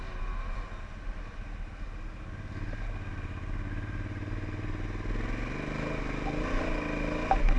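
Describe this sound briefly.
Honda Africa Twin's parallel-twin engine running under way on a dirt trail.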